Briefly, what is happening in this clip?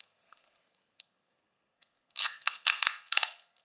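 Clear sticky tape being pulled off its roll: faint handling rustle.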